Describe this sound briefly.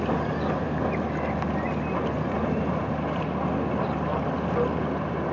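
Water lapping and wind noise on a camera riding low on a stand-up paddleboard.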